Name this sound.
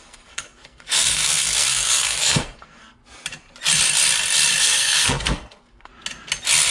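electric ratchet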